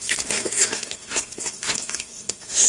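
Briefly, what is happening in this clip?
Close-up eating sounds from a bowl of jjampong: irregular wet slurps, chewing and chopsticks working through the noodles and broth.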